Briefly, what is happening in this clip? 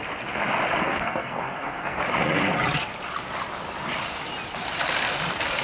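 Water splashing and trickling as a herd of African elephants drink at a waterhole, their trunks drawing up and spilling water, over a steady hiss, swelling louder a few times.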